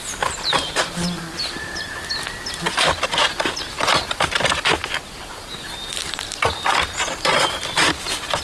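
Metal shovel blade stabbing and scraping into stony soil while digging a pit, with irregular crunching strokes of dirt and stones, about a dozen in all, some in quick runs.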